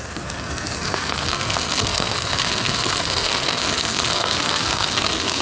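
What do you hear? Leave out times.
Chicken pieces frying on a flat-top griddle: a steady sizzle and crackle.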